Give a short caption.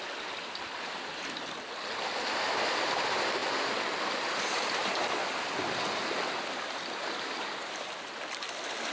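Sea surf washing against a rocky shore, a steady rush of water that swells and eases, with some wind on the microphone.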